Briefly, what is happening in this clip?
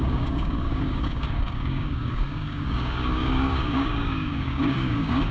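Motocross bike engine revving hard, its pitch rising and falling again and again as it is ridden around a dirt track, heard from the bike's onboard camera.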